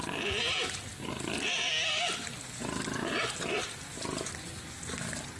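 Pig squealing in several loud calls, the loudest about two seconds in.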